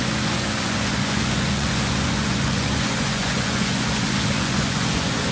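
Boat motor running at a steady speed, a constant low hum, under a steady hiss of rushing water.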